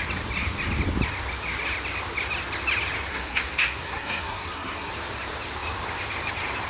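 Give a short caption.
Small birds chirping and squawking in quick, irregular runs over a low, steady rumble.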